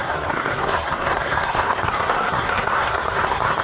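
Lottery balls clattering nonstop as they are mixed inside a clear spherical drawing machine, a dense, even rattle of many small knocks before a ball is drawn.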